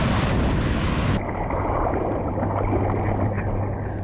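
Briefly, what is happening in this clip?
Ocean surf breaking and washing up the beach, with wind buffeting the microphone.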